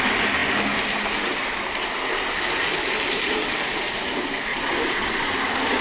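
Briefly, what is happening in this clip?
N gauge model train running along the track.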